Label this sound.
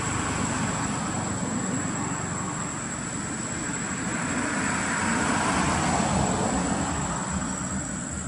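background noise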